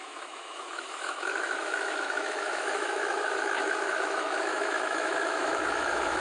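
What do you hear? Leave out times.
Diesel engine of a JCB 3DX backhoe loader running under load while the front loader bucket pushes and scoops soil.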